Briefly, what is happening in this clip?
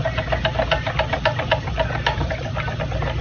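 Small wire whisk beating a dressing in a plastic measuring cup.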